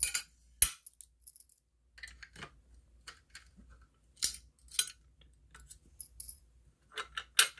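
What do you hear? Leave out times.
Simplex fire alarm pull station being handled and its handle pulled down.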